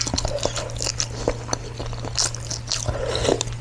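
Close-miked eating of spicy instant noodles: broth sipped from a spoon and chewing, with scattered sharp clicks of the chopsticks and spoon against the metal pan.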